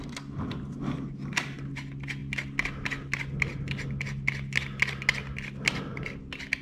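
Light, irregular metal clicks and ticks from a hand rivet nut tool as a rivnut is threaded onto its mandrel and the tool is handled.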